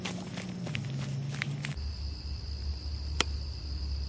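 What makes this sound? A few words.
footsteps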